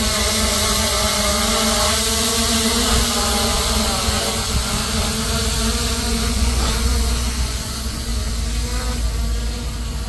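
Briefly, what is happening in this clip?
F11 4K Pro quadcopter drone's propellers buzzing steadily in flight as it climbs away.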